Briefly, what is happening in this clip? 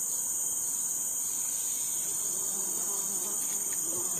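Steady, high-pitched chorus of forest insects, droning on without a break.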